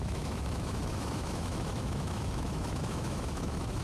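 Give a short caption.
Strong wind buffeting the microphone: a steady low rumble with a hiss above it.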